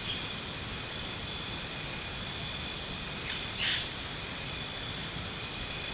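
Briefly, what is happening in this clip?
Insects singing outdoors.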